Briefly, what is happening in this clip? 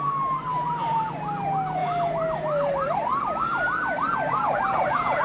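Police car sirens outside. One siren wails in slow rises and falls.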